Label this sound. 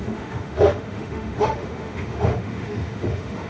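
footsteps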